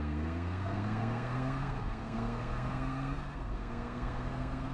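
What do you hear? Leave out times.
2019 Can-Am Spyder RT's Rotax 1330 inline-triple engine under hard acceleration, its throttle sharpened by a Pedal Commander in sport mode.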